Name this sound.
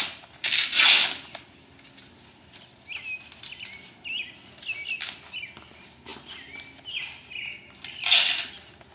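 Velcro strap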